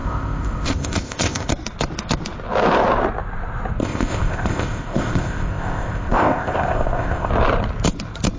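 Paintball markers firing: a quick string of about eight shots in a second and a half, then scattered single shots, with a few short bursts of rushing noise in between.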